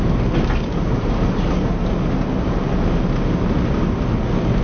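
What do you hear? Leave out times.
Tram running along its track, heard from on board: a steady low rumble of the wheels on the rails, with a few faint clicks.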